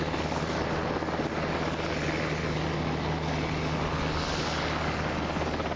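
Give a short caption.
UH-60 Black Hawk helicopter in flight, its main rotor and twin turbine engines making a loud, steady drone with a low hum underneath.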